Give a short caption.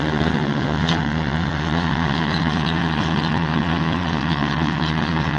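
Diesel engines of heavy earthmoving machinery running steadily close by, a Hamm 311D padfoot roller and a Komatsu D85E-SS bulldozer.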